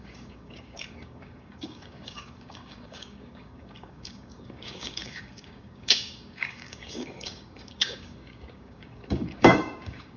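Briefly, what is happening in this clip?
Close-up eating sounds: a person chewing and biting.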